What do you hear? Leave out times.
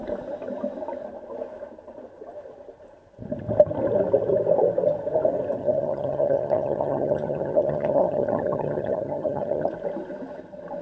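Underwater bubbling and hiss of scuba divers' regulator exhaust, heard through the water.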